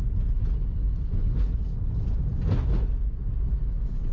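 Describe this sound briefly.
A car driving, heard from inside its cabin: a steady low rumble of engine and road noise.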